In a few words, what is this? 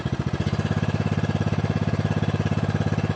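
small engine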